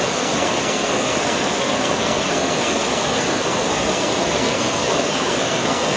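Rain falling steadily on a street: an even, unbroken hiss.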